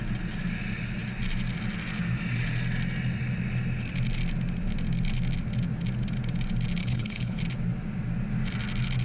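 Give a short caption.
Road and engine noise heard from inside a moving car, a steady low hum, with short, irregular bursts of higher-pitched noise on top.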